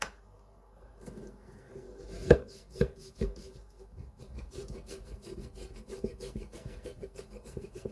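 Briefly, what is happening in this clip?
Kitchen knife sawing through the baked pastry crust of an apple pie on a wooden chopping board.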